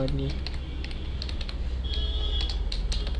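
Computer keyboard being typed on: a run of irregular key clicks over a steady low hum.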